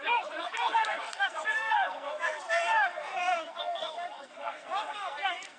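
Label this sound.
referee whistle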